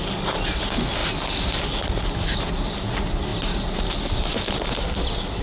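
Two puppies, a Weimaraner and a Pomeranian, scuffling in a tug of war over a plush toy on concrete: scattered clicks, scrapes and knocks of paws and claws, with a sharper knock near the end.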